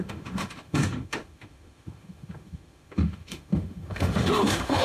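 A cat pawing at a closet's linen shelves and pulling a crocheted blanket down: scattered light knocks and rustles, then a louder, busier stretch of noise near the end.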